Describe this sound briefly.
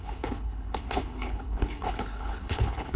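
Cardboard trading-card blaster box being handled and its plastic wrap cut open: a few scattered sharp clicks and taps.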